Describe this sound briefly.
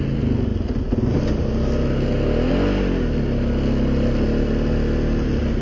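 Polaris Sportsman 570 ATV's single-cylinder engine, fitted with an EPI clutch kit, revving up and down as the rider gets on and off the throttle.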